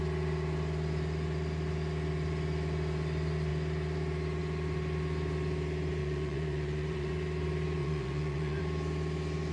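A motor boat's engine drones steadily at cruising speed, an even hum that does not change, with water rushing past the hull.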